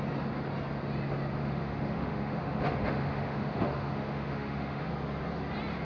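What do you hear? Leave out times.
Roller coaster train rolling slowly into its station on the brake run, a steady low rumble and hum of wheels and drive tyres.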